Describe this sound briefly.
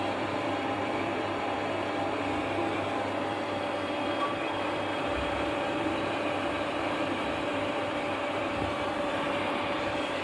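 Calpeda electric water pump running with a steady hum, which the owner says will not build pressure even with the water shut off.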